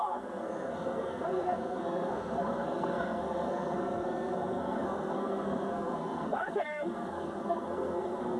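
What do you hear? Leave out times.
Young people's voices chattering indistinctly over a steady drone.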